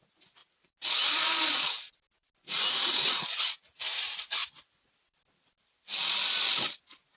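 Electric drill-driver driving screws into the wooden battens of a beehive frame, in four short runs, the third one briefly.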